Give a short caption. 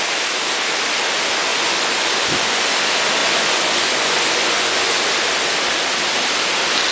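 Steady hiss of heavy wind-driven rain in a hurricane squall.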